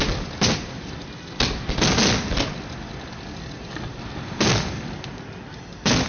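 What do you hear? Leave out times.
Fireworks display going off.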